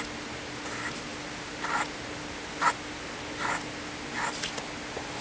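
Wooden pencil scratching short strokes on paper along a ruler's edge, roughly one stroke a second, with a sharp tick near the end.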